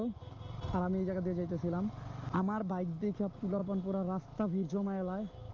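A man talking, the loudest sound, over the low steady running of a sport motorcycle's engine at slow riding speed.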